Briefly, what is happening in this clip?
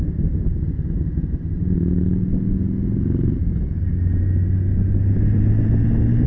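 Motorcycle riding at road speed: low engine rumble under heavy wind buffeting on the microphone.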